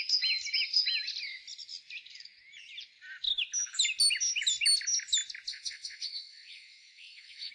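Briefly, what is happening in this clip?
Birdsong: a songbird singing in varied phrases of rapid trills and high chirps, with short pauses between phrases.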